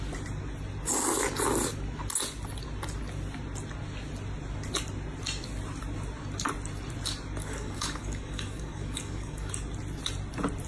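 A person eating thick, saucy spicy rice noodles: short wet slurps about a second in and again near the end, with soft chewing and small mouth or chopstick clicks between. A steady low hum lies under it all.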